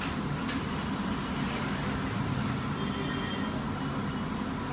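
Steady low rumble, with a couple of short light clicks in the first second.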